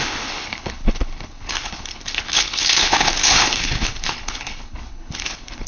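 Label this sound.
card pack wrapper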